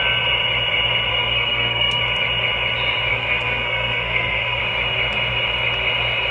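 Steady mechanical whirring and hiss of a running model railroad layout, with a faint quick, regular pulsing underneath.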